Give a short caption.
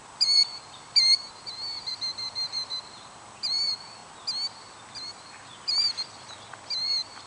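Birds giving short, sharp, high calls over and over, dozens of them in quick series.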